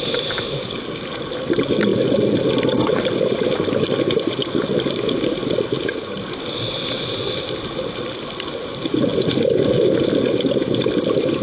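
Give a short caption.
Scuba diver breathing through an open-circuit regulator underwater.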